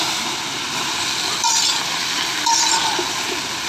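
Cut taro stems sizzling as they fry in oil and spice paste in a metal karahi, with a spatula stirring and striking the pan twice, about a second and a half and two and a half seconds in, each strike ringing briefly.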